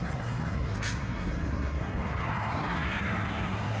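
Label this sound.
automatic door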